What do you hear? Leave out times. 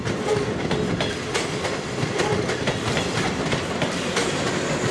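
Yellow JR West 115-series electric multiple unit passing close by, its wheels clicking over the rail joints.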